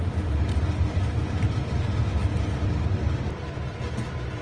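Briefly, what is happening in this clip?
Water from a tap running and splashing into a stainless steel kitchen sink in short spells, with scattered small knocks and clicks of hands and utensils.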